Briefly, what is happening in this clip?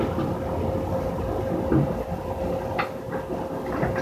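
A rabbit eating lettuce.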